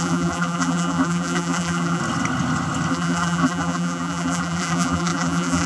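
A steady engine-like hum, with faint scattered clicks as the plastic layers of a Rubik's cube are turned by hand.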